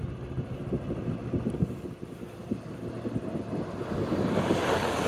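Rally pickup truck speeding across loose sand, its engine and tyre noise growing louder over the last second or two as it approaches and passes close by. Wind buffets the microphone throughout.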